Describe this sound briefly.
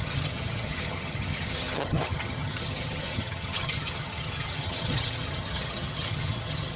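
An SUV's rear liftgate being opened.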